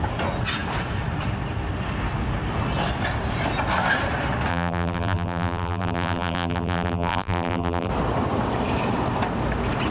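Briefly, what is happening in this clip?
Steady low rumble of street traffic and heavy demolition machinery.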